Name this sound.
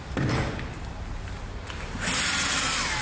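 power tools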